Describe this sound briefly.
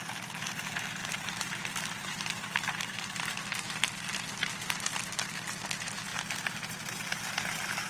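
A fully involved wooden house fire crackling, with many sharp pops and snaps scattered through a steady rushing noise. A steady low hum runs underneath.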